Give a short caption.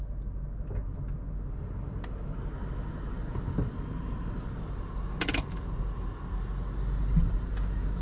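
Range Rover L322's 5.0-litre supercharged V8 heard from inside the cabin, running with a steady low rumble that grows louder as the car moves off.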